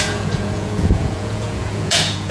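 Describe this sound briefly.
A series of sharp, irregularly spaced clicks, about nine in all, over a steady low hum.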